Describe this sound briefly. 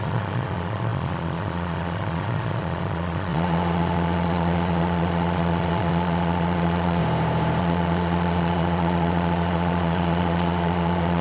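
A large engine running steadily with a low, even hum.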